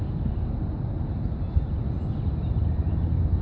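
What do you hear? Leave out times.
Steady low rumble of distant vehicles.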